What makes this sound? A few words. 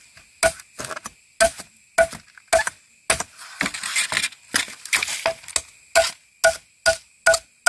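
chopping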